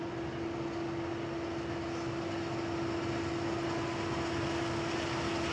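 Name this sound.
freight train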